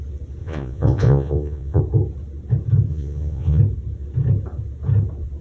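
Irregular soft low thuds and knocks, about two a second, over a low steady hum.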